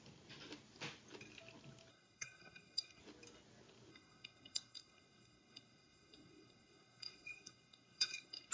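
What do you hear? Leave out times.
Close-up chewing of fried chicken chunks and rice, with soft mouth sounds and scattered small clicks.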